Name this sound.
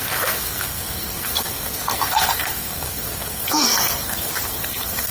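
handling noise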